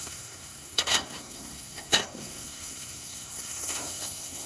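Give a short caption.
Meat patties and chicken sizzling on the grates of a gas barbecue grill, a steady high hiss.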